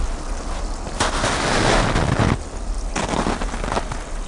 sonopoetic path, Maribor, Slovenia - just walk
snow, steps, stream
21 February, 20:44